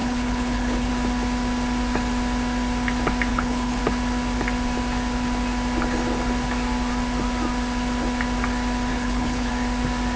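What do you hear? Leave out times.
A steady machine hum at one pitch that holds level throughout, with a few faint clicks over it.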